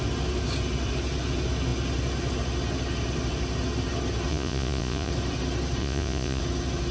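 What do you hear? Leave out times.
A vehicle engine running steadily, loud and unchanging, with a deep even hum.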